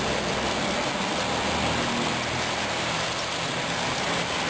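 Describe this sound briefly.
HO-scale model passenger train running along the layout's track.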